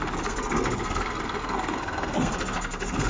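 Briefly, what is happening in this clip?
Diesel tractor engine running steadily under load as it pulls a loaded trailer through loose sand.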